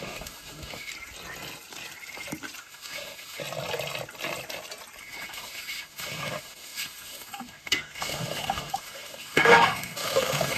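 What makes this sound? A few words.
water tap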